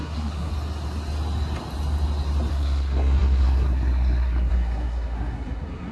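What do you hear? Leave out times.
Spatula scraping and tapping a stainless pan of scrambled eggs on a camp stove.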